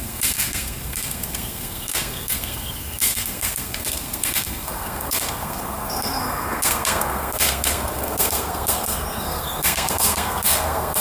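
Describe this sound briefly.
Wood embers crackling with frequent sharp pops.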